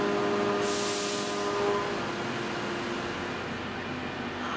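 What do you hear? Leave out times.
CNC lathe turning a steel shaft under flood coolant, running steadily with coolant spraying.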